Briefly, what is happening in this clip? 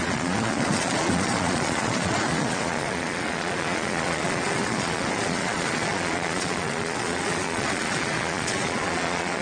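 Industrial crusher machine grinding material: a loud, steady crunching, rushing noise with a faint hum of the machine under it and occasional sharper cracks.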